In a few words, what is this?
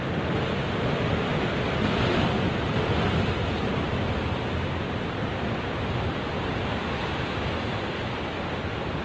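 ocean surf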